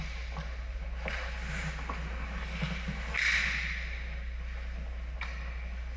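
Ice hockey play heard from the goal: skate blades scraping the ice and light clacks of sticks and puck. A little over two and a half seconds in comes one sharp crack with a hissing scrape that fades over about a second.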